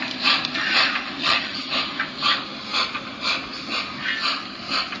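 A DCC sound-fitted OO gauge model of an Ivatt Class 2MT steam locomotive, No. 46440, chuffing slowly as it runs, about two even chuffs a second, from its onboard speaker.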